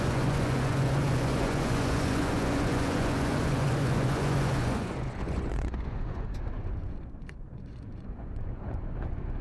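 Electric motor and propeller of a Radian powered glider running under power with a steady hum and loud air noise, cut off about four and a half seconds in. After that the folding prop is stopped and only the rush of air past the gliding airframe remains, rising and falling, with a few faint ticks.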